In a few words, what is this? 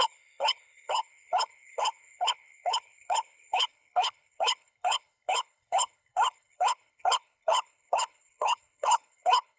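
waterhen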